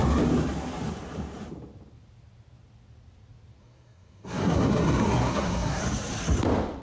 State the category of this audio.
Sound effects > Objects / House appliances